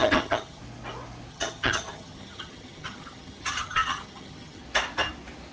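Small dishes and utensils clinking against pots and plates in four quick clusters of two or three knocks, some with a short ring, as seasoning is tipped from a small bowl into a cooking pot.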